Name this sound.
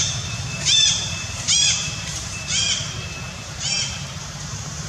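animal calls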